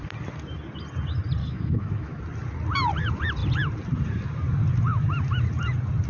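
Black swans calling: short, high arched honks, a quick cluster about two and a half seconds in and then a run of several evenly spaced calls a couple of seconds later.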